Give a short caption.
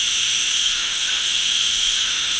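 SATAjet RP paint spray gun, air set at 30 PSI, spraying red base coat as a faint, steady hiss of air and atomised paint.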